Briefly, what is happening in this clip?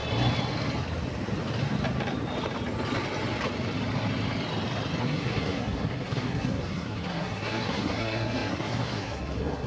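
Dense road traffic heard from a moving motorbike: truck, car and motorbike engines running close by, over steady road and wind noise.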